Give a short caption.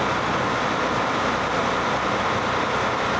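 John Deere 9620R four-wheel-drive tractor's diesel engine idling steadily.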